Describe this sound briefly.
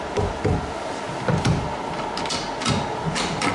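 Steel parts and tools clanking and knocking against the cast-iron drill press table as a steel bar is set in place and fixed.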